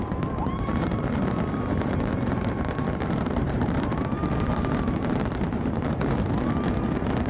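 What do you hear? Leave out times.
Aerial fireworks in a dense, continuous barrage: rapid crackling and bursting shells running together without a break.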